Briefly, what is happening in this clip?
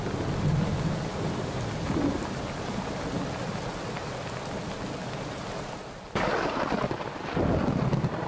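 Thunderstorm.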